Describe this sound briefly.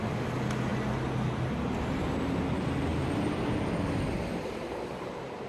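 Traffic on a city street.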